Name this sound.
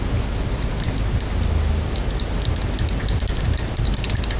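clicking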